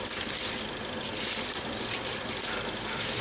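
An ink pad rubbed and dabbed over crumpled tissue paper glued on a card tag: faint, soft scuffing strokes repeated a few times a second.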